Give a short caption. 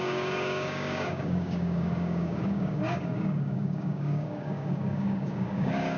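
Ford Shelby GT500's V8 engine pulling hard through the gears.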